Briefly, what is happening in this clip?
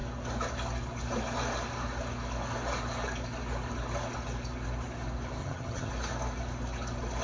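Soft trickling water from a television playing a fish video, over a steady low hum.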